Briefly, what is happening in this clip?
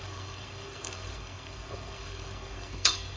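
Spaghetti being tossed and stirred with metal utensils in a stainless steel pan over a low sizzle, with a few short scrapes and clinks of metal on the pan.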